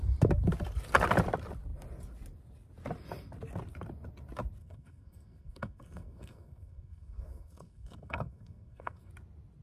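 Footsteps crunching through dry grass close by, loudest about a second or two in. Then dry, weathered firewood sticks knocking and clacking against each other in scattered single clicks as they are stacked into a small pile by hand.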